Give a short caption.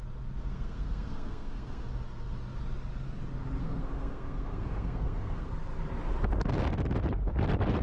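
A four-wheel-drive Jeep being driven through deep snow: the engine runs steadily under a constant low rumble of tyre and road noise.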